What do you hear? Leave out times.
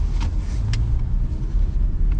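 Car running, heard from inside the cabin: a steady low rumble.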